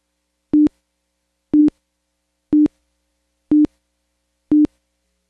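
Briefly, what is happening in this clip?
Countdown beeps on a broadcast tape leader.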